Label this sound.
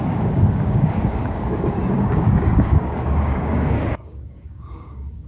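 street ambience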